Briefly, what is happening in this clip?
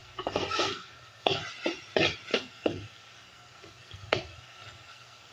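A spoon stirring and scraping ground beef in an aluminium pot.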